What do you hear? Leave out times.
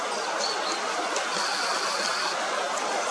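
Small songbirds calling over a steady rushing background.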